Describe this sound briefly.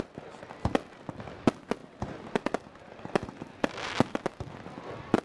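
Aerial fireworks display.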